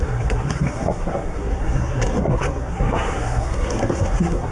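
Wind buffeting the microphone and water washing against a small boat's hull, with scattered small knocks and clicks.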